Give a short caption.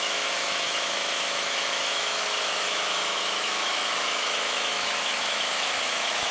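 4 hp Briggs & Stratton single-cylinder engine driving a Wincharger 1,500-watt generator, running steadily at its governed speed with no change in pitch or loudness.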